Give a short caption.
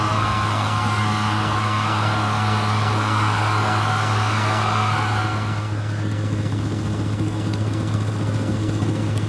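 Small engine of a backpack motorized blower used to broadcast rice seed, running steadily at working speed with a whine that shifts in pitch.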